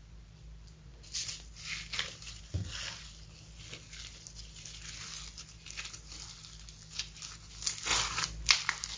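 Pink slime loaded with foam beads (floam) and glitter being squeezed and kneaded by hand, giving irregular crackling and popping that grows thicker and louder near the end.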